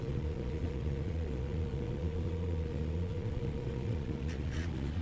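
Combine picking standing corn, heard from inside the cab: a steady, loud engine and machinery drone with a deep rumble and a steady whine that fades out about two-thirds of the way through. A few brief rattles come near the end.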